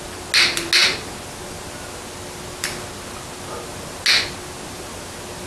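Handheld lighter clicking as it is struck to burn off the tag end of fishing line: two strikes close together about half a second apart near the start, a faint tick near the middle, and one more strike past four seconds.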